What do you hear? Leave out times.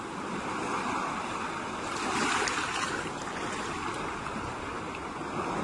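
Gentle ocean waves breaking and washing up onto a beach, six in turn. Each comes in as a rush of surf that dies back to a soft hiss before the next.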